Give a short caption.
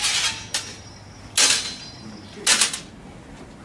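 Practice longswords striking together in sparring drill.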